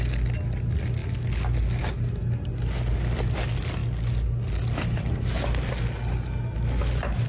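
Clear plastic bags crinkling as bagged ceramic figurines are picked up and handled, with scattered light clicks and one sharper click near the end, over a steady low hum.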